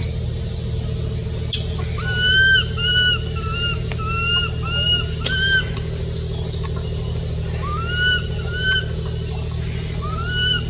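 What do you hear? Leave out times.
Baby macaque crying.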